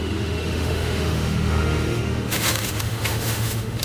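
Dragon fruit stem cuttings being handled and shifted against each other, their waxy, spined stems scraping and crackling in a dense run of rustles from about halfway through. A steady low hum runs underneath.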